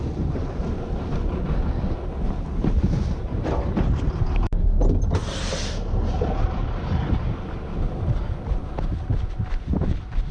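Wind buffeting a chest-mounted action camera's microphone while the wearer walks carrying plastic trash bags, with footsteps and rustling of bags and clothing; a short sharp hiss about five and a half seconds in, then footsteps on gravel near the end.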